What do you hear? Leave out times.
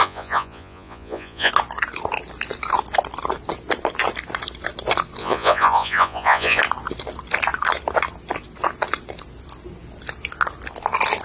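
A person biting and chewing ice cream mochi: a dense run of short mouth clicks and smacks, with brief quieter pauses between bites.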